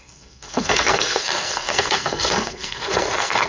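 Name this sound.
plastic packaging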